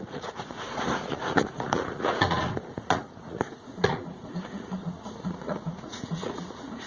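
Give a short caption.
Hands working shampoo into a wet cat's fur in a bathtub: irregular soft rubbing and squishing, with a few brief vocal sounds in between.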